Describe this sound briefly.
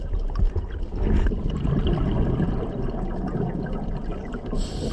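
Scuba diver breathing through a regulator underwater.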